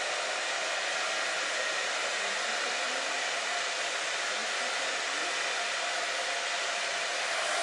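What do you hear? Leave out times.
Hair dryer blowing steadily, a constant white-noise hiss, used as white noise to calm a baby.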